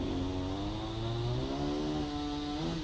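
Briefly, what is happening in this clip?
Two-stroke chainsaw cutting tree limbs.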